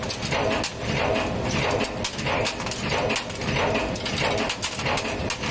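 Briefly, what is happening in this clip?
Cold forging machine running at production speed: a steady, rapid rhythm of forming strokes under a dense metallic clatter of finished T-head bolts dropping onto the pile of parts.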